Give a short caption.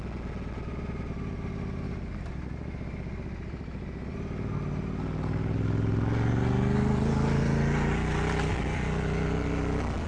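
Ducati Multistrada 1200S's L-twin engine under way.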